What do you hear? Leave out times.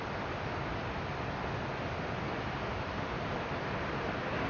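Senpiro Falls waterfall's steady rush, an even hiss of falling water, with a few faint bird chirps scattered through it.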